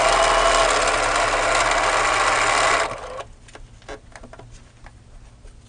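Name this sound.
sewing machine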